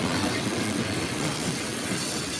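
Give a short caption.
Loaded coal hopper and gondola cars rolling past at trackside: a steady rumble and clatter of steel wheels on rail that swells and fades as each car goes by. Faint high wheel squeal comes and goes.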